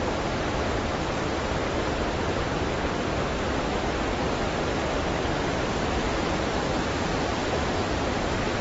Soundscapes > Nature
Ambient. Autumn evening. Grasshoppers, the tree creaks. The wind, birds
treecreaks, windy